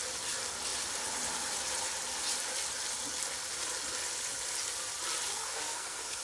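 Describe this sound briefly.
Onion paste and whole spices frying in oil in a pot, a steady sizzle as it is stirred.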